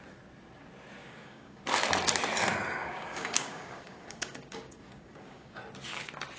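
LEGO plastic bricks being handled on a wooden table and pressed together. About one and a half seconds in comes a burst of rustling and clattering as pieces are picked up, then scattered sharp clicks as plates are snapped on.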